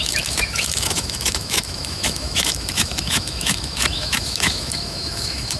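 Irregular crackles and rustles of forest-floor debris being disturbed while mushrooms are picked, about three a second and thinning out near the end, over a steady high-pitched insect drone.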